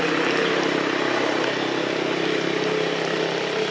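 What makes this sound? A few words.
vehicle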